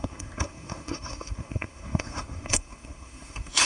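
Handling noise of a phone being carried and moved: scattered light clicks and rustles, a sharp click a little before three seconds, and a louder knock near the end as the phone's cable is pulled out.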